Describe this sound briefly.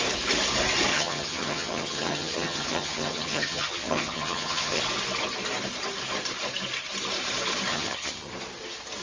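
Kitchen tap running into a bowl of rice.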